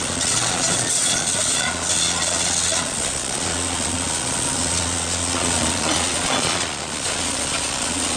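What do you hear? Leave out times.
CAT 330D hydraulic excavator's six-cylinder diesel engine running and rising and falling under hydraulic load, with high metallic squeals and scraping as its demolition grab tears into the building. Several crashes of breaking masonry and falling debris.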